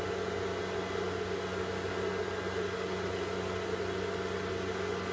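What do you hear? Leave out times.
iBeLink ASIC Dash miner's high-speed cooling fan running, quite loud: a steady whoosh with a low hum and a few steady tones.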